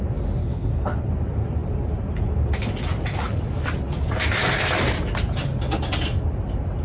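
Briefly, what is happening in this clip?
Small objects being handled on a workbench.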